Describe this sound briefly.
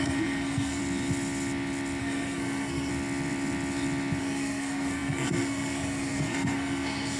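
Steady low electrical mains hum on the recording, with about half a dozen short, sharp computer-mouse clicks scattered through it.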